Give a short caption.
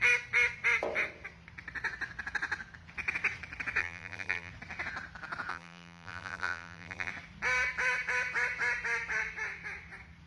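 Dixie Land Calls duck call blown in a calling-contest routine: runs of mallard hen quacks.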